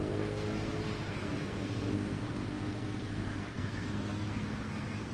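A motor vehicle's engine running steadily, a low, even hum.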